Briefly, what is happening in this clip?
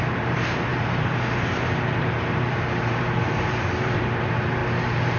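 A steady low mechanical hum with a faint, thin higher tone above it, unchanging in level.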